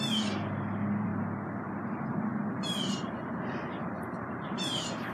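Four short, high-pitched animal calls, each falling in pitch, over steady background noise with a low hum.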